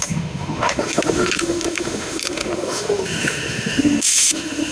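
Scattered sharp metallic clicks and clacks from handling steel box tubing, magnetic welding squares and a spring welding earth clamp, with a short scrape about four seconds in.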